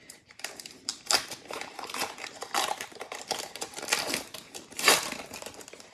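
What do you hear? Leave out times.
Pokémon trading card booster pack wrapper crinkling and tearing as it is ripped open by hand.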